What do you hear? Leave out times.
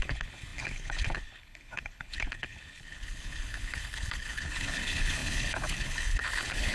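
Skis sliding and scraping over packed groomed snow at speed, a continuous rushing noise.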